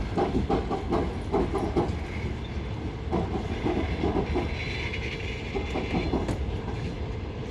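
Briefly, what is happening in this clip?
Wheels of a departing passenger train's coaches clattering over rail joints under a steady rumble as the train pulls away.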